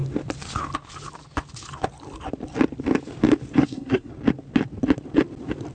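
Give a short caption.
Sticks of coloured chalk bitten and chewed close to the microphone: a dense run of dry crunches and crackles, with short lulls between bites.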